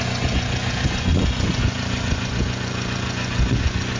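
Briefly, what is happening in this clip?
1992 Subaru Sambar KS4 kei truck's small 660 cc four-cylinder engine idling steadily.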